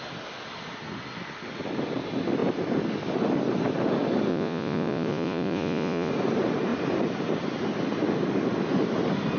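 Airbus A380's four jet engines heard from the ground as the airliner climbs out after takeoff: a deep, rough rumble that swells louder about one and a half seconds in and stays loud.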